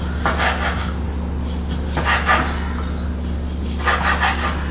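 Knife slicing through Korean blood sausage (sundae) onto a wooden cutting board: three slicing strokes about a second and a half apart, over a steady low hum.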